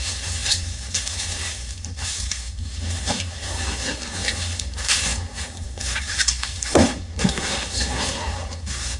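Hands rummaging through styrofoam packing peanuts and bubble wrap in a cardboard box: a steady squeaking and rustling of foam and plastic, with scattered clicks and one sharp knock about seven seconds in.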